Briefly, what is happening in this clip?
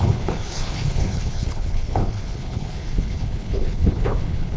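Minced mutton sizzling steadily as it fries in mustard oil in a metal pot, stirred with a wooden spatula that knocks against the pot now and then. The keema has just gone in on top of fried onions and ginger-garlic paste to be browned.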